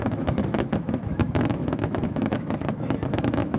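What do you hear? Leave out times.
Aerial firework shells bursting in quick succession: a dense crackle of many sharp reports over a low rumble.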